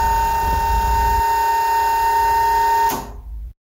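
Electric hydraulic tipper pump, salvaged from a Transit tipper, running with a steady whine as it forces fluid into the single-stage ram to raise the tipper body. It cuts off suddenly about three seconds in.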